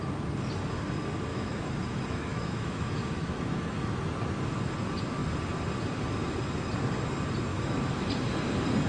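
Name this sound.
tram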